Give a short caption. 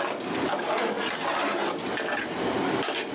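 Metal grill bars and burner parts inside a commercial charbroiler being scrubbed and knocked about by hand: continual metallic scraping with frequent clanks and knocks as grease residue is worked off.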